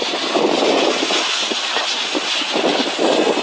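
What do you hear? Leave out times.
Floodwater rushing and churning around an SUV wading through it, a steady, loud roar of water with no clear engine note.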